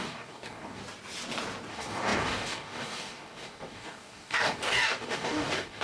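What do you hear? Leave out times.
Zip being drawn around the fabric cover of a pop-up playhouse, with rustling of the thin nylon fabric as it is pulled taut over the pole frame.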